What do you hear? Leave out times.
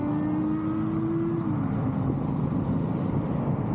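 A steady stream of motorcycles riding past, their engines blending into one continuous sound. Individual bikes can be heard accelerating, with the engine note climbing.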